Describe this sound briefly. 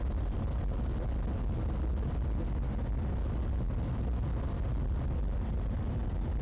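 Loud, steady rush of airflow over the cockpit of a EuroStar microlight gliding with its engine stopped for a simulated engine failure, with no engine note heard.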